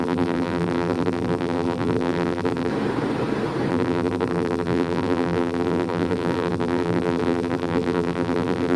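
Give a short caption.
Steady background hiss with a faint even hum: room tone.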